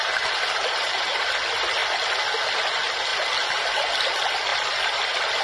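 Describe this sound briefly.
Waterfall: a steady, unbroken rush of falling water, hissy and bright with little low rumble.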